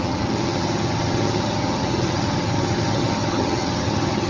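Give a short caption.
1995 Haas VF-3 CNC vertical mill cutting a metal block with an end mill under coolant spray: a steady spindle-and-cutting hum.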